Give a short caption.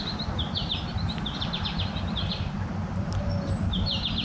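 Songbirds singing.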